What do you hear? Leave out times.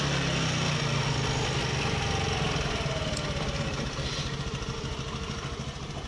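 Scooter engine running while a carbon-cleaning liquid is fed into it by syringe, its speed rising and falling unevenly.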